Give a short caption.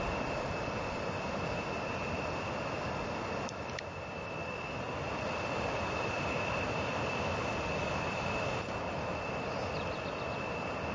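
River water rushing and splashing over low rock cascades of a small waterfall: a steady rushing noise.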